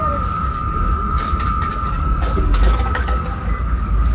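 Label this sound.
spray can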